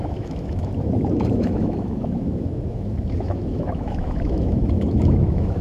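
Kayak paddle strokes splashing and dripping in river water, with scattered light knocks of the paddle over a steady low rumble.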